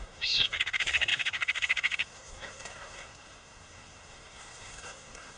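Common iora giving a short sweeping call and then a fast, dry trill of about a dozen notes a second, lasting about a second and a half. A couple of soft knocks come just before it.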